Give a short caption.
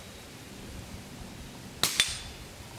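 Target shooting with a low-powered caseless .22 rifle at metal plinking targets.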